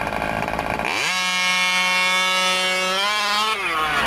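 Losi 5ive-T's small two-stroke gasoline engine running rough at first, then revving up about a second in and held at a steady high-pitched wail for about two and a half seconds before falling in pitch near the end.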